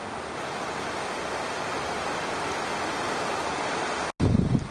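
Steady, even rushing hiss of floodwater flowing through a street, fading in at the start. Near the end the sound cuts out briefly and is followed by uneven gusts of wind buffeting the microphone.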